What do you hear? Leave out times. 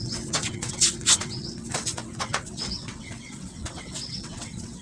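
Knife cutting a red onion on a bamboo cutting board: irregular sharp taps of the blade on the wood, with faint bird chirps in the background.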